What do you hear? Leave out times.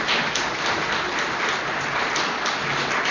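Audience applauding.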